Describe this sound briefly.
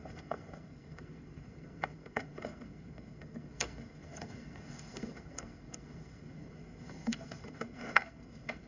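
Scattered small clicks and scrapes of DDR3 SODIMM RAM modules being handled and slid in and out of an iMac's memory slot.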